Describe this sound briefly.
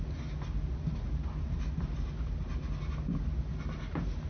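Dry-erase marker writing on a whiteboard: faint strokes as a word is written out.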